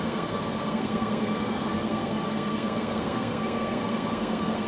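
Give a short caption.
Steady engine and road noise inside a moving vehicle: a low drone with a constant high-pitched whine over it.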